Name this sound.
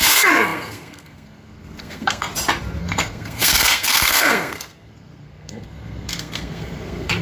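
impact wrench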